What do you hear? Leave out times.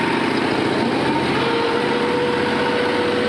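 New Holland 5620 tractor's common-rail diesel engine running steadily, heard close up from the driver's seat.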